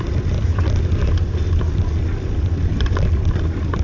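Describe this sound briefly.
Wind rumbling on the camera microphone while riding a folding bicycle.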